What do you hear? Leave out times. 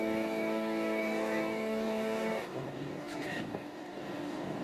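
Farm tractor diesel engines running under heavy load as one tractor pulls another out of deep mud, the engine pitch stepping up and down.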